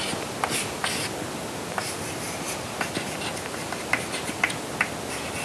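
Chalk on a chalkboard while writing, faint: a scatter of short, irregular taps and light scrapes as the chalk strokes and lifts off the board.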